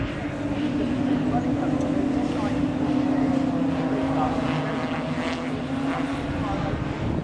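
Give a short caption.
Several BMW E36 3 Series race cars' engines revving hard, their notes overlapping and rising and falling as the cars accelerate, lift and change gear through a corner.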